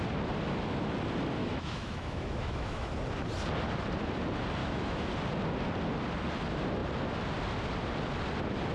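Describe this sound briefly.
Strong rushing wind buffeting the camera microphone during a tandem skydive, a steady, loud roar of wind noise.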